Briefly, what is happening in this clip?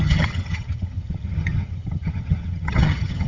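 A hooked pike thrashing and splashing at the water surface right beside a float tube, in repeated irregular bursts over a low rumble.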